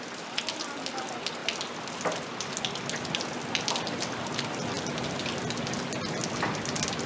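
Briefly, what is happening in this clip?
Heavy rain pouring down, a dense hiss full of close drops splattering on wet surfaces.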